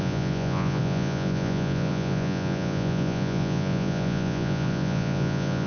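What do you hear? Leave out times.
Steady low hum and hiss of room noise while a stamp is pressed by hand.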